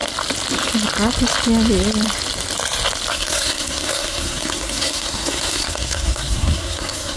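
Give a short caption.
Small fish and dried red chillies frying in hot oil in a steel wok, a steady sizzle with many small crackling pops as they are stirred with a green stalk.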